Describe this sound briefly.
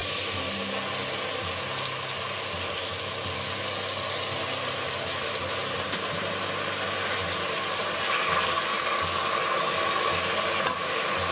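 Miyeok (wakame seaweed) sizzling steadily as it is stir-fried in a hot stainless steel pot and stirred with a wooden spoon.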